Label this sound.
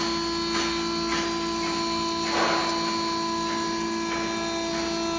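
grain grinder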